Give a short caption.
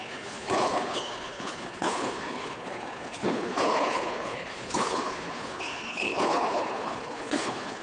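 Tennis ball being hit back and forth in a rally on an indoor hard court.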